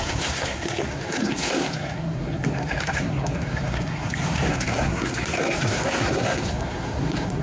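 Hooked rainbow trout thrashing at the surface of a river, splashing in several short bursts, the strongest right at the start and again about five and a half seconds in, over the steady wash of moving water.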